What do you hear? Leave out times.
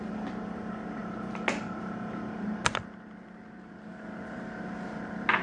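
Steady electrical appliance hum.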